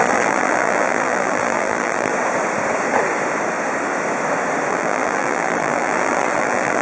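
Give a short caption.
Surf breaking and washing over a boulder and pebble shore, a steady unbroken rush. A few brief faint clicks stand out.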